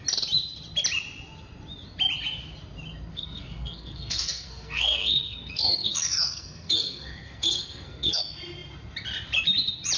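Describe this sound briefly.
Oriental magpie-robin singing: quick runs of varied whistles and chirps with sweeping notes, broken by short pauses between phrases.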